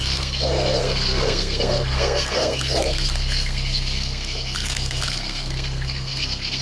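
A run of six short, low croaking calls, about two a second, over a constant high chirring and a steady low hum.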